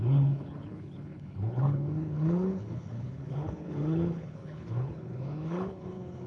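Engine of an off-road competition 4x4 race car revving in repeated short bursts, its pitch climbing with each push, about five times, while it works over muddy mounds. Between the bursts it runs at a lower steady pitch.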